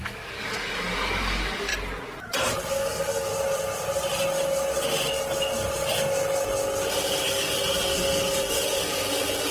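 Metal lathe: a sharp clack nearly two and a half seconds in, then the lathe running with a steady gear whine while the cutting tool faces a small metal part. A hissing cutting noise sits over the whine from about six and a half seconds in.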